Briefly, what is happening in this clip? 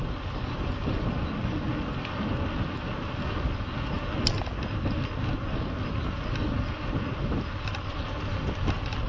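Steady low rumble of wind on the microphone over outdoor background noise.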